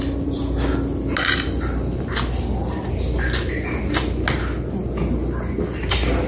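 Metal spoon clinking and scraping against a plate of noodles in scattered, irregular clicks, over a steady low hum.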